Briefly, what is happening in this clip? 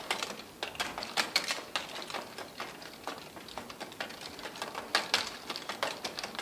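Bicycle wheel rigged as a miniature Ferris wheel, turned by hand: a fast, irregular clicking and rattling from the wheel and its hanging cabins, coming in bursts as it is pushed round.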